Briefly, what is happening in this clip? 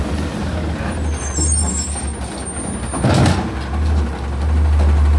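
Heil Rapid Rail automated side-loader garbage truck on an Autocar ACX chassis running on the street, its engine rumbling steadily, with air brakes hissing and a few sharp knocks as it works its way along the carts.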